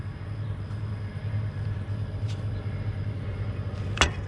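Large channel-lock pliers slowly squeezing a brake caliper piston back into its bore, over a steady low rumble, with one sharp metallic click about four seconds in.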